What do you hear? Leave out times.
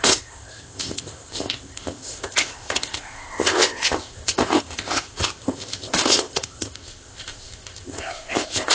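Plastic mahjong tiles clacking as players draw, discard and set them on the table: many sharp, irregular clicks.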